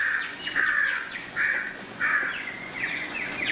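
Shrill, whistle-like chirping notes on an old film's soundtrack: a string of short held notes, then quicker notes that slide down in pitch near the end.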